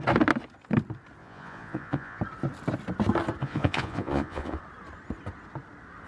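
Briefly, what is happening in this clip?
Goats' hooves clattering and knocking on hollow upturned plastic tubs as they clamber and butt each other, in rapid clusters of sharp taps.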